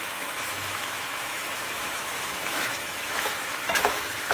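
Chicken pieces sizzling steadily in their juices in a frying pan. In the second half a spatula scrapes and knocks against the pan a few times.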